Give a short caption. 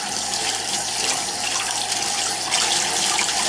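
Kitchen tap running steadily onto peeled shrimp in a stainless steel colander as hands rub the salt off them under the stream.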